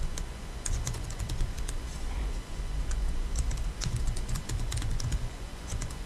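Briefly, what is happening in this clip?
Typing on a computer keyboard: irregular key clicks as a line of code is typed, over a faint low hum.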